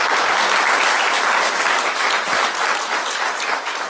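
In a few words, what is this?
applause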